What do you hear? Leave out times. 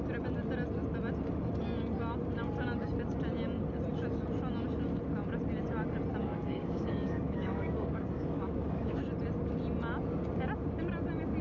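Steady loud roar of a jet airliner's cabin in flight, engine and airflow noise.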